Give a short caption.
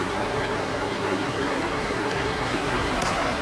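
City street traffic: cars and a minivan passing at low speed, a steady wash of engine and tyre noise with a low engine hum underneath.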